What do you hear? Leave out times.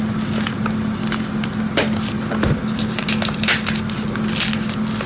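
Hands crushing and crumbling hard blocks of gym chalk, giving irregular crisp cracks and crunches as pieces snap and grind, close to the microphone. A steady low hum runs underneath.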